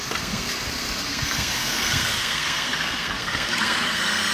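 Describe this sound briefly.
Diesel train engine running steadily with a low hum, a few faint clicks over it.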